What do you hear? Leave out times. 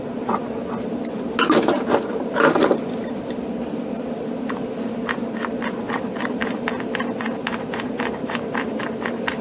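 Small jeweler's screwdriver driving tiny screws into a plastic model diesel locomotive.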